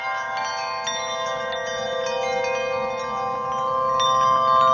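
Chimes ringing: struck tones every second or so that ring on and overlap, slowly growing louder.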